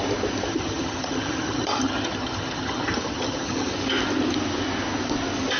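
Lock pick and tension wrench working the pins of a brass lock cylinder: faint scattered ticks and scrapes, with one sharper click about two seconds in and a few smaller clicks near the end, over a low steady hum.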